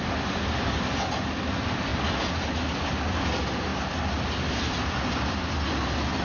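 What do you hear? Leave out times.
Long freight train of covered hopper wagons rolling past close by: a steady, loud rumble and rattle of wagon wheels on the rails, unbroken throughout.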